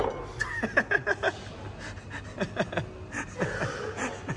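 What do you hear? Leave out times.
Cutlery, plates and glasses clinking and clattering at a dining table.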